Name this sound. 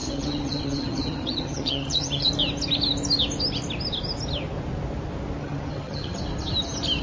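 songbird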